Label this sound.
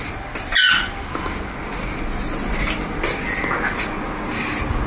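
bird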